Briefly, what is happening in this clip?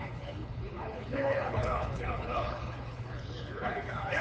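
Indistinct voices of players and spectators calling out in an indoor sports arena, over a steady low hum.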